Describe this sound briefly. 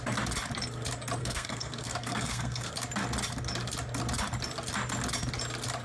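Camdex automatic brass processor running on .45 ACP cases: a dense, continuous clatter of metallic clicks as the brass cases are indexed and pressed through the die stations, over a steady motor hum.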